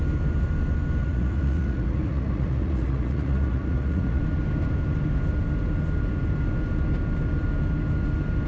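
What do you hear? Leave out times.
A 1.5-litre 68 hp Lada car driving hard near its top speed: a steady, loud drone of engine and road noise.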